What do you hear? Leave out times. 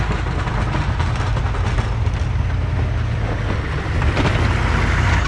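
1999 GMC K3500 pickup truck's engine running as the truck plows snow.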